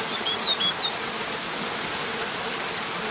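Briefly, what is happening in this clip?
Steady rush of water from a waterfall cascade, with a low steady buzz and a few short bird chirps.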